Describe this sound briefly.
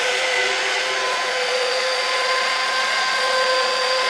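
Trim router with an eighth-inch roundover bit running at a steady high whine while cutting a roundover along wooden edges.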